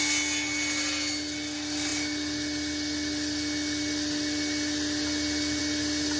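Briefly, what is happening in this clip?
Table saw running at a steady hum, cutting through a glued-up panel of wood strips on its sliding table.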